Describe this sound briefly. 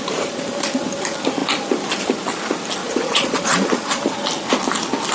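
Close-miked eating sounds.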